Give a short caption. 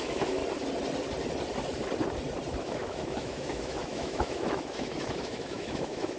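Bulleid Battle of Britain class Pacific 34072 '257 Squadron', a steam locomotive, running at speed, heard from its own footplate.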